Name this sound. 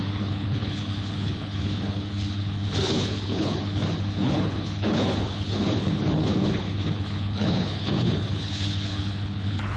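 exercise movements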